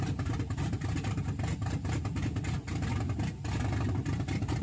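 A loud engine running, with fast, uneven pulses from its exhaust.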